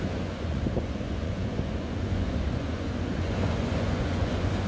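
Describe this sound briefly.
Strong surf breaking and washing up onto a sand beach, a steady rushing wash.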